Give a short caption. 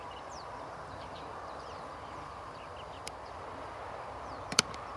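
Outdoor ambience: a steady faint hiss with many short, high, falling chirps from small birds scattered throughout.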